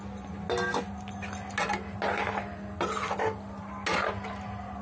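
Perforated steel skimmer ladle stirring a thick egg-and-potato curry in a steel kadai, scraping and clinking against the pan about five times, each stroke ringing briefly.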